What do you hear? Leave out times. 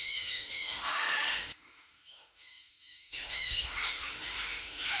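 A flock of parrots, conures among them, squawking over and over in quick short calls.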